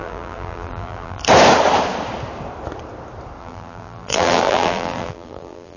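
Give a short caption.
Smith & Wesson 629-6 revolver firing .44 Magnum.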